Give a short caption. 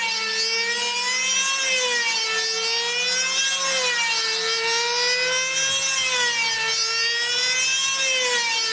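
Small two-stroke model aircraft engine of a control-line combat plane running flat out in a high scream.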